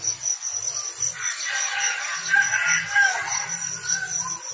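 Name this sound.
rooster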